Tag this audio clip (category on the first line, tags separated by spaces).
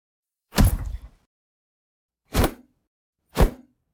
Sound effects > Human sounds and actions
bag hand box military fight hit fist punchingball judo melee boxing impact karate duel attack battle body-hit kick train punch agression hands body impacts hits army training punching